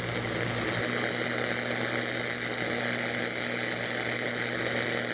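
Flux-cored arc welding: the arc crackles steadily as a fill pass is laid over the previous bead in a V-groove on thick steel plate, with a low steady hum under it.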